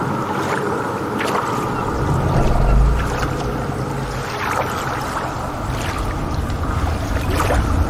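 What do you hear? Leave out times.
Sea water ambience.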